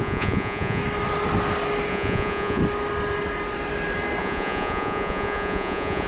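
Boeing 787 Dreamliner's turbofan engines on landing approach: a steady whine of several held tones over a rushing jet noise.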